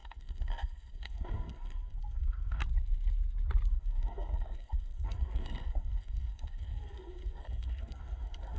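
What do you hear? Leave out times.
Water sloshing and gurgling close to the microphone over a steady low rumble, with scattered clicks and knocks.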